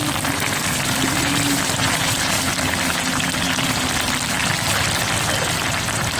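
Brothy stir-fry of cucuzza squash and pork simmering in a wok, bubbling steadily with a run of small pops and crackles.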